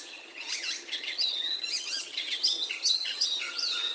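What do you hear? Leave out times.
A chorus of small songbirds chirping and singing: a dense run of quick, high chirps and short whistles that overlap without pause.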